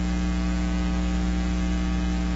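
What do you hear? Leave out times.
Steady electrical mains hum with its overtones and a constant hiss, unchanging throughout: the noise floor of the transfer of silent film footage, with no other sound.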